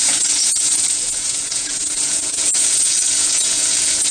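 Sliced onions sizzling in hot oil in a clay kadai, just starting to sauté: a steady high hiss, with one sharp click about a second in.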